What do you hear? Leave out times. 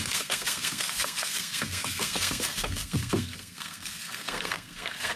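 Woven plastic rice sack rustling and crinkling in irregular crackles as it is handled and shaken open and styrofoam floats are pulled out of it.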